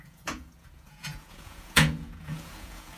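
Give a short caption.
Latch handle and internal airlock door of an anaerobic chamber clicking and knocking as the handle is turned and the door pulled open, with a few separate knocks.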